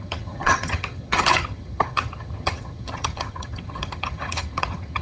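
A plastic motorcycle handguard and its mounting parts being handled and fitted to the handlebar: a run of small irregular clicks and taps, the sharpest knocks in the first two seconds.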